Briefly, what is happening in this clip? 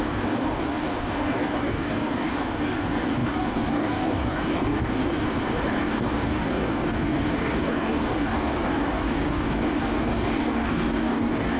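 JR East 205 series electric train running between stations: a steady rumble of wheels on rail and traction motors.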